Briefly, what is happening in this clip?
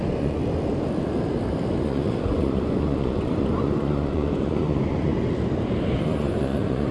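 Steady rush of wind buffeting the microphone together with breaking surf, swelling and easing slowly.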